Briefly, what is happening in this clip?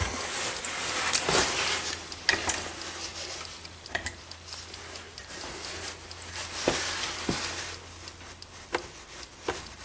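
Locking pliers gripping and working a snapped bolt in a starter motor held in a bench vise, the bolt just heated and water-quenched to break it loose: faint scattered metal clicks and scrapes.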